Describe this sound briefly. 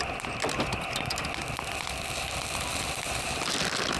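Wood fire blazing in a slit-log (Swedish torch) stove, crackling with occasional sharp pops over a steady hiss, with meat grilling on the grate above the flames.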